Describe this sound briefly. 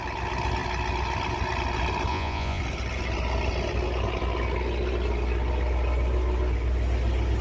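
2015 Chevy SS's supercharged 6.2 L LS3 V8 (ported LSA supercharger) cold-starting on E85.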